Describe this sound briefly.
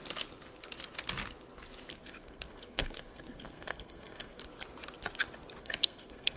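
Close-miked gum chewing with scattered sharp clicks, mixed with pens clicking and rattling in a clear plastic pen case being handled.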